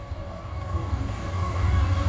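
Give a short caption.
A light-engine convoy of five diesel freight locomotives, four Class 66s and a Class 70 coupled together, passing.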